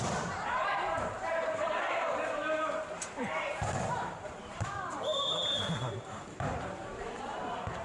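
Volleyball being hit during a rally: sharp slaps of hands on the ball at the start, about four and five seconds in, and twice more near the end. Players and spectators shout throughout, and a short high whistle sounds about five seconds in.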